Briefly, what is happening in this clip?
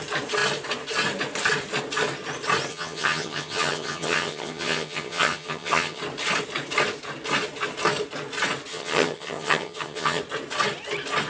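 Milk squirting into a metal pot as a cow is milked by hand, in quick, steady, even strokes.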